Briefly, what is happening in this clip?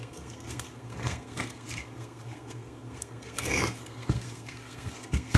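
Irregular small clicks, taps and scrapes of plastic and metal camcorder parts being handled and worked on with a small screwdriver, over a steady low hum.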